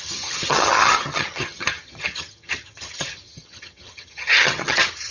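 Paper rustling and handling noise as the pages of a printed instruction booklet are turned, with small clicks and knocks. There is a louder bout of rustle about a second in and another near the end.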